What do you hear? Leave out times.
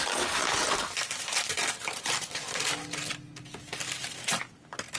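Brown embossed kraft packing paper being handled, crinkled and torn as it is unwrapped, in irregular rustles and crackles.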